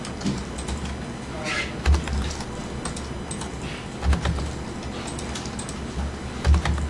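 Computer keyboard and mouse clicks, scattered and irregular, from working in the 3D modeling software, with three dull low thumps, the loudest near the end.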